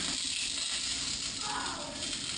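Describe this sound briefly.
Eggplant slices frying in oil in a metal frying pan.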